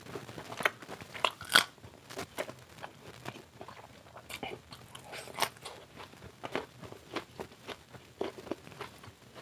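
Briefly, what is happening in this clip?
Close-miked eating of fried chicken drumsticks: crunchy bites into the fried crust and chewing, many short sharp crunches scattered throughout.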